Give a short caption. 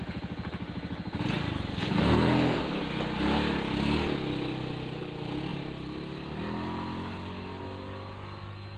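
Honda Beat F1 scooter's single-cylinder four-stroke engine revving as it pulls away and fades off.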